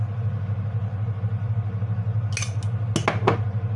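Sugar being spooned from a plastic jar into a small ceramic bowl: a short scraping rustle, then a few sharp clicks of the spoon and jar near the end, over a steady low hum.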